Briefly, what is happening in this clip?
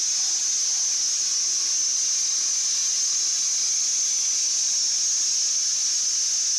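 CNC plasma cutting torch cutting metal plate: the arc gives a loud, steady, high-pitched whine over a hiss.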